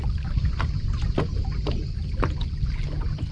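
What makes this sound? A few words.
wind and waves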